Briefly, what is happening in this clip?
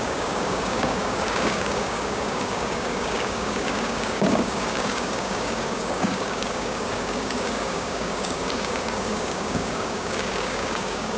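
Honeybees buzzing steadily around an open hive crowded with bees, with a few sharp knocks and clicks.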